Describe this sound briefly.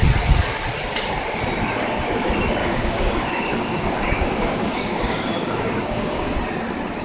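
Steady noise from a JR Central electric train standing or moving alongside the station platform.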